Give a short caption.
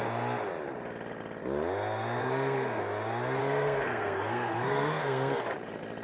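Chainsaw cutting at high revs, its pitch rising and falling as the chain bites and frees in the wood.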